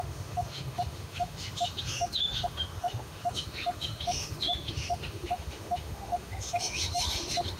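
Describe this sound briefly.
Forest ambience: wild birds giving short scattered chirps.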